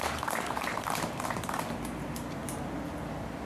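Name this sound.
applause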